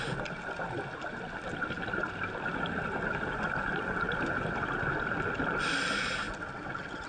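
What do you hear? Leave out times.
A scuba diver breathing through a regulator underwater.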